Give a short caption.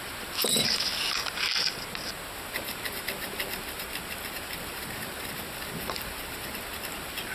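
Metal wrenches clicking and clinking on a nut and bolt of a boat-lift frame as they are worked loose, with short splashes and sloshing of lake water between the clinks.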